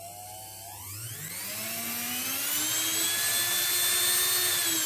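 Small brushed universal motor of a hand mixer, with its cooling fan, running bare on a variac: its whine rises steeply in pitch about a second in as it speeds up, holds at high speed over a hiss, and begins to fall near the end as it slows.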